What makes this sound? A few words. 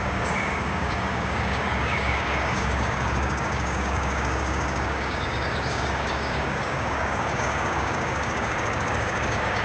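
outdoor ambience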